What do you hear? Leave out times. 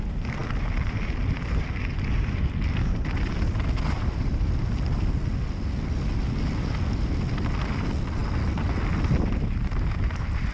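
Wind buffeting the microphone of a helmet camera on a mountain bike riding downhill on a dirt trail. Under the rumble there is tyre noise and scattered clicks and rattles as the bike goes over rough ground.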